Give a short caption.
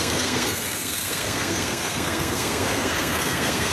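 Freight train of open-top hopper cars rolling past close by: a loud, steady noise of steel wheels on the rails with clatter over the joints. A few brief, faint wheel squeals sound now and then.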